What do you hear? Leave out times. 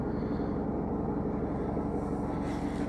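A steady low hum and rumble.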